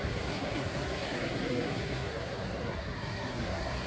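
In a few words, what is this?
ocean surf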